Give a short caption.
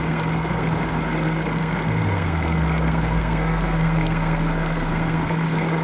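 Electric stand mixer motor running steadily at high speed, its whisk beating egg whites into meringue.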